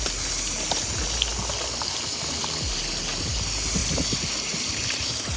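Garden hose spray nozzle running a steady stream of water into small metal plant pots, with water splashing and spilling over.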